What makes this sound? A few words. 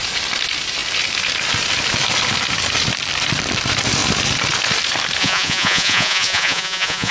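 bicycle tyres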